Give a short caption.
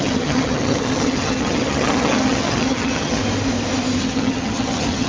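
Freight train of autorack cars rolling past at steady speed: a continuous rumble and rattle of wheels on rail under a steady low drone.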